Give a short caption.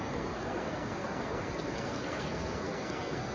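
Fast river current running over the rocks at the water's edge: a steady rush of water.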